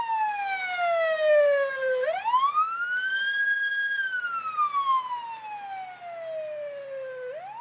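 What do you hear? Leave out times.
Ambulance siren on a slow wail: the pitch rises quickly, holds.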